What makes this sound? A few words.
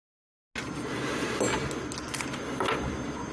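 plastic enclosure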